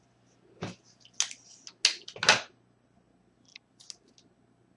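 Double-sided sticky tape being handled and pressed onto the skin: several short, sharp crackling, ripping noises, the loudest a pair about two seconds in, then a few faint clicks.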